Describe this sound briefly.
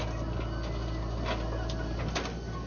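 JCB 3DX backhoe loader's diesel engine running and revving up under hydraulic load as the backhoe arm swings back from the truck to the dig.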